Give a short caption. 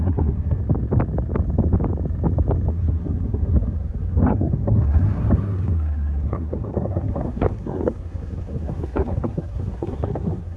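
Strong wind gusting across the microphone: a heavy low rumble broken by irregular crackling thumps.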